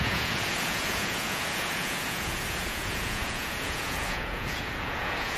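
Wind on a phone's microphone: a steady rushing hiss with a low, uneven buffeting underneath.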